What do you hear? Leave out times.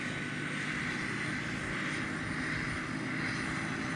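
Model helicopter's Jakadofsky 5000 gas turbine and main rotor spooling up on the ground.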